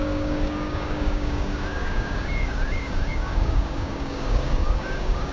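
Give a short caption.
Rushing water and wind from a choppy inlet, with a single Mercury outboard on a Boston Whaler running at speed through the chop. The engine's hum comes through faintly over the steady rush of wind and water.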